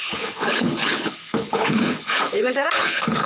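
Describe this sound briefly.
A long metal paddle stirring and scraping through rice in a large metal pot of biryani, with people's voices talking over it.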